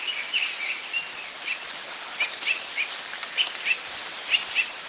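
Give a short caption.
Fledgling songbirds begging for food with thin, high call notes.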